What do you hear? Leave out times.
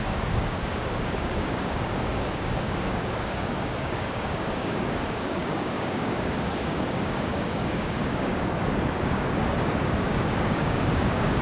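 River water rushing over a low-head dam and churning in the white water below it.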